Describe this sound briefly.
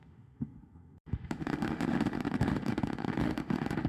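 Fireworks going off.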